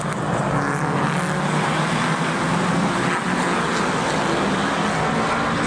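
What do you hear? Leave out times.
Several oval race car engines running together as a pack laps the track, their pitch rising and falling over and over as the cars accelerate down the straights and ease for the bends.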